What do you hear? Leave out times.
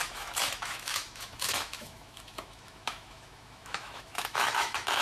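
Scissors snipping through a woven plastic feed bag in a run of short cuts, with the stiff plastic crackling.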